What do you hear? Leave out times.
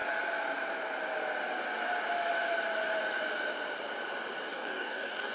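JR East E233-7000 series electric commuter train running close past at speed.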